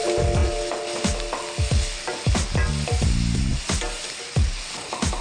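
Chopped onions sizzling in hot oil in a steel pan, being sautéed until they turn translucent, with a wooden spatula scraping and knocking against the pan as they are stirred.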